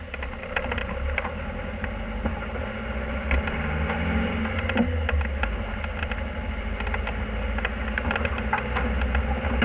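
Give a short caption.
Van engine running, heard quietly from inside the cab as the van pulls away, its drone slowly getting louder, with frequent small clicks and rattles from the cab interior.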